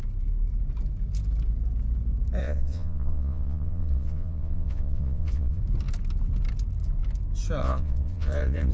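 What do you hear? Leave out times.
Car driving slowly over an unpaved gravel road, heard from inside the cabin: a steady low road rumble with frequent small clicks and rattles.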